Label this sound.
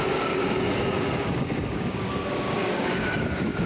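electric train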